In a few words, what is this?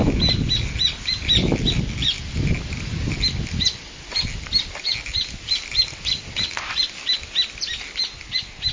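bird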